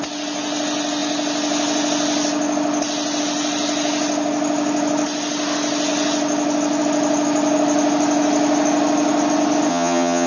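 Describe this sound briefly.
Gravity-feed spray gun hissing as it sprays primer, the hiss cutting out briefly several times when the trigger is let off, over a steady motor hum.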